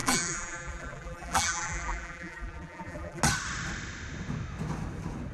Sound effects > Objects / House appliances
Dây Chì Gõ Ống Thép Hình Chữ Nhật Dài 1 - Wire Hit Steel Pipe
Wire hit long metal pipe. Use iPhone 7 Plus smart phone 2025.12.30 16:59